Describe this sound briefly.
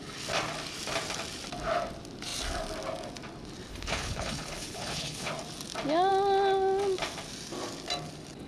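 Eggs and beef chorizo sizzling in a cast iron skillet on a Coleman propane camp stove while a spatula scrapes and stirs them.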